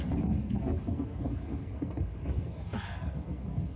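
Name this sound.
vehicle engine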